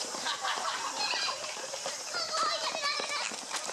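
Children's voices talking and calling in the background, high-pitched and coming and going; no hornet sound stands out.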